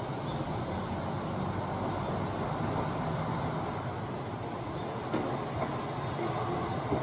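JR West KiHa 120 single-car diesel railcar with its diesel engine running in a steady low hum as it moves off slowly through the station's points.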